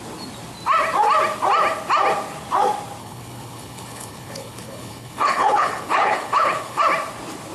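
A dog barking in two runs of about five or six quick barks each, the first starting about a second in, the second near the end.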